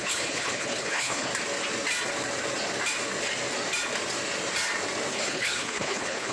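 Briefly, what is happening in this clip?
Skew rolling machine line running.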